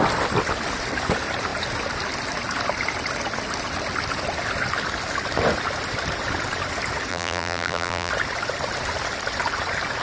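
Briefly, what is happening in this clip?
Water from a small spring trickling and splashing out of the rocks in a steady flow, with a few scattered knocks and rustles.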